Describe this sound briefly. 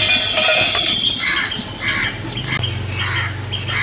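Dry-roasted whole spices and red chillies tipped onto a steel plate, a brief rattle with a few clicks.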